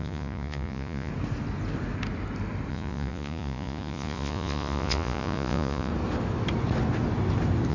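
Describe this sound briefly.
Road traffic.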